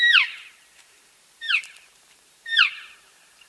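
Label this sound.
elk call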